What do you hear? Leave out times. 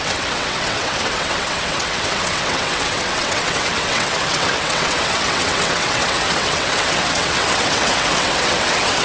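Steady rain falling: an even hiss of drops with faint scattered ticks, slowly growing louder.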